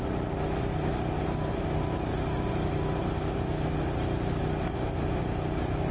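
An engine running steadily, a constant drone under a wide hiss.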